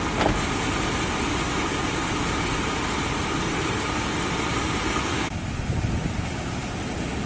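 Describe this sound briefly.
Pickup truck engine idling steadily.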